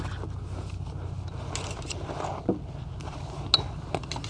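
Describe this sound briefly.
Water sloshing against a kayak, with scattered clicks, knocks and scrapes as the rod and paddle are handled.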